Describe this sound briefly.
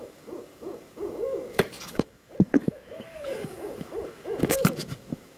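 Barred owl hooting.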